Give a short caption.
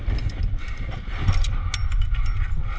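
Wind rumbling on the microphone, with the clinks and clicks of climbing gear, carabiners and cams on the rack, as protection is placed in the crack.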